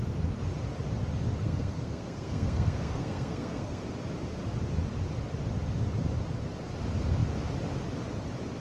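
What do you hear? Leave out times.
Swollen river rushing through white-water rapids over rocks.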